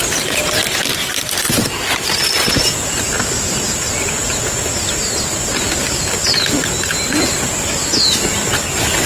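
Leafy greens being picked by hand: a flurry of crisp snaps and leaf rustling at the start and again near the end. In the quieter middle, a few short falling bird chirps over a thin steady high tone.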